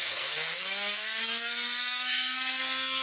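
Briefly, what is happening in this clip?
Oscillating multi-tool (multizaag) run at full speed with its saw blade cutting into a wooden board.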